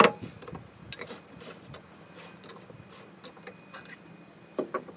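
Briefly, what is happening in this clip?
Handling a metal can of polyurethane and its stirring stick: scattered small clicks and knocks.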